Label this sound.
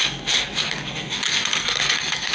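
cat eating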